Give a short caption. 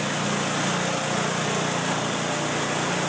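Small engine of a motorized grape press running steadily at a constant speed, driving the press's slotted steel drum round.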